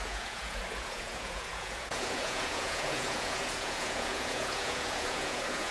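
Floodwater rushing steadily. About two seconds in it gets louder, as streams of water pour through a hole in a collapsed wall into a flooded room.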